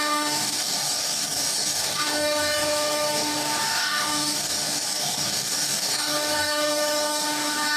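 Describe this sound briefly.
CNC router spindle carving a relief into a wooden plank.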